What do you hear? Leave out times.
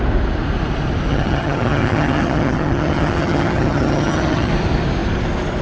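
Jet airliner engines: a twin-engine widebody climbing away after takeoff, its steady rumble slowly fading.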